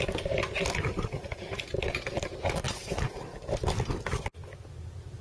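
Handling noise: a quick, irregular run of clicks, rattles and small knocks that stops abruptly about four and a half seconds in.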